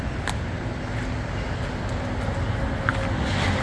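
Steady low outdoor background rumble with a faint hum running under it and a couple of small clicks.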